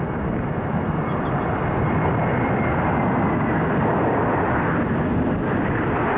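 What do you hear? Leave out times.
Boeing 757-232 airliner with Pratt & Whitney PW2037 turbofans, touching down and rolling out on the runway.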